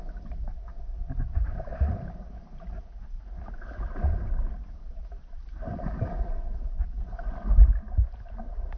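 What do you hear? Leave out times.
Muffled underwater noise of a diver moving through the sea.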